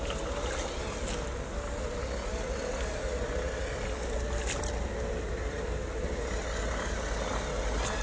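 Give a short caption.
Electric motor and gearbox of a WPL C24 1/12-scale RC crawler whining steadily, the pitch wavering slightly with the throttle, as it wades through shallow muddy water.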